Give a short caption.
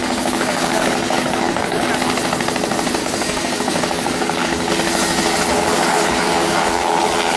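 Air ambulance turbine helicopter running on the ground.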